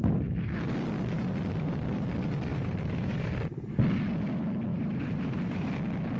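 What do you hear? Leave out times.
Rocket motor of a truck-launched ballistic missile firing at liftoff, a continuous dense rushing noise.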